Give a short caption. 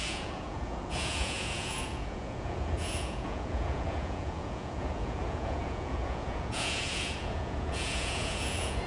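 Nankai 6000 series train standing at the platform, heard from inside the car.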